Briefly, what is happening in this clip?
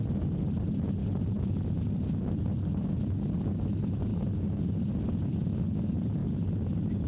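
Boeing 737 jet engines at take-off thrust during the take-off roll, heard from inside the cabin as a loud, steady, low rumble together with the rumble of the wheels on the runway.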